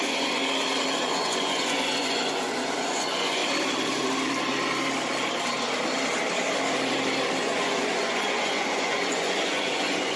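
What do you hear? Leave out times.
Vacuum cleaner running loudly and steadily, a motor hum under a wide rush of air, as it sucks dead cockroaches off carpet.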